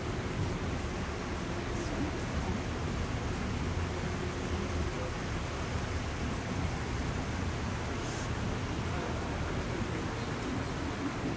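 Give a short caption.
Steady rushing hiss of flowing water from the greenhouse's fountains and ride channel, with faint voices under it.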